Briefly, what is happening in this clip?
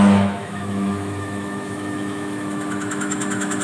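Hytech CNC lathe starting its cycle: after a small click.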